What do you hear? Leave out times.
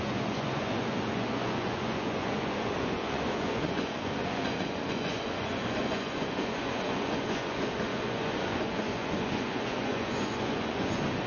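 A train running past on the rails: steady wheel and running noise throughout.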